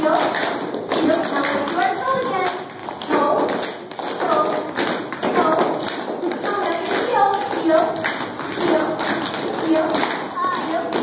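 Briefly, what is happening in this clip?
Children's tap shoes clicking on a hard floor in irregular, overlapping taps from several dancers, with voices talking throughout.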